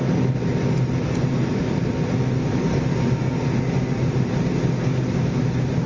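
Cabin noise inside a McDonnell Douglas MD-80 airliner in flight: the steady drone of its rear-mounted Pratt & Whitney JT8D engines, a low hum over rushing air.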